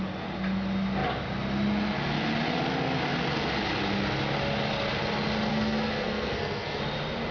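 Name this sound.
vehicle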